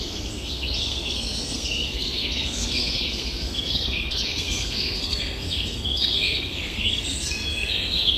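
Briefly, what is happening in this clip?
Many birds calling and chattering together in dense, high-pitched waves, over a steady low background rumble.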